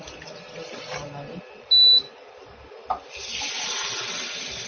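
Water poured into a wok of tamarind-and-shrimp broth, a steady splashing pour lasting about a second and a half near the end. A short high beep sounds about two seconds in.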